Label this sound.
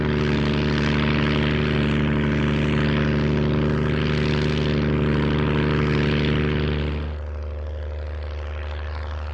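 tractor engine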